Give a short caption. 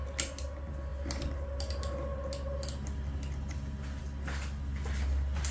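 Scattered small clicks and taps over a low steady hum.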